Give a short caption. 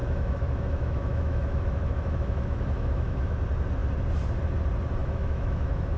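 Volvo semi truck driving at a steady pace: a constant low diesel engine and road drone with a faint steady whine above it.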